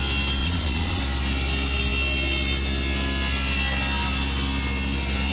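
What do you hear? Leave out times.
Router with a large cornice moulding cutter, turned down to a low speed, running steadily while a pine strip is fed past it and the cutter works the wood. The motor's drone stays level throughout.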